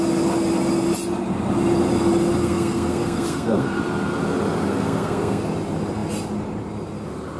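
Heavy cargo truck's diesel engine droning steadily under load as it passes close and pulls away up the bend, with three short high hisses about a second, three and a half and six seconds in.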